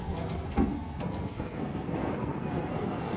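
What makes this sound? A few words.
dump truck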